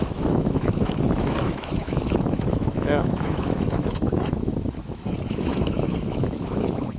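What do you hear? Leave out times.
Wind buffeting the microphone over water rushing and sloshing along a boat's hull.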